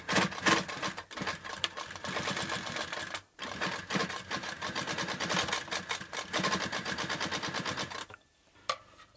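Hightex 7138 industrial walking foot sewing machine stitching through layers of denim, a rapid, even clatter of the needle and stepping feet. It runs in two bursts with a brief stop about three and a half seconds in, and stops near the end.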